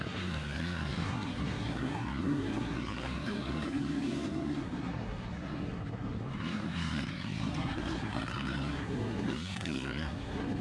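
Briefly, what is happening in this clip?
KTM motocross bike engine under race throttle, its pitch rising and falling as the rider gets on and off the gas, picked up by a helmet-mounted GoPro.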